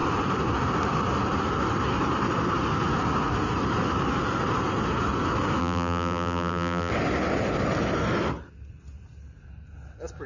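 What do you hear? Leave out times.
GrillGun high-power propane torch firing at full flame.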